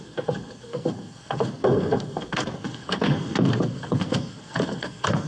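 A run of irregular knocks and thumps on wood: footsteps and movement on a wooden floor.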